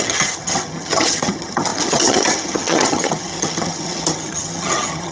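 Norwegian Forest Cat's paws tapping and scuffing on a wooden floor as it spins and pounces: an irregular run of light taps and scrapes, busiest in the middle.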